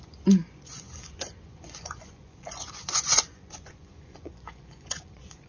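A person biting into and chewing a hamburger close to the microphone: scattered wet mouth clicks and smacks, busiest about three seconds in, with a brief hummed sound about half a second in.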